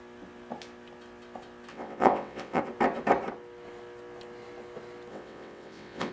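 Hand screwdriver working old screws in a metal plate on the underside of a wooden table top: a cluster of clicks and scrapes between about two and three and a half seconds in, and a few lighter ticks later, over a steady faint hum.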